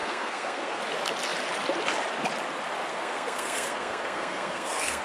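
Steady rush of a river's flowing current, with a few faint ticks and a short low sound near the end.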